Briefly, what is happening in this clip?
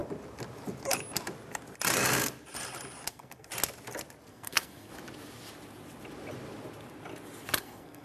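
Ratcheting wrench clicking in quick runs as the caliper bracket bolts on a rear brake are turned out, with metal clinks of tools and parts.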